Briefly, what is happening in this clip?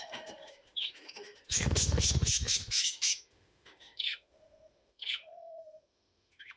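Budgerigars chirping and warbling in short scattered calls.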